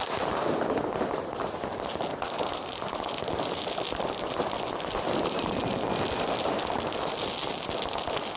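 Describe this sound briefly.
Fireworks and firecrackers going off in a dense, continuous crackle of many bangs.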